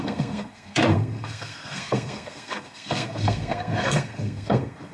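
Thick black battery cables being handled and pushed into place, rubbing and knocking against the fittings, with several separate sharp knocks and clicks, the loudest about half a second in.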